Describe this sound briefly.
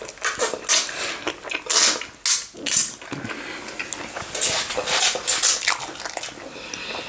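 Close-up eating sounds of fufu and okro soup eaten by hand: wet mouth smacks and slurps, with many short, sharp clicks at irregular intervals.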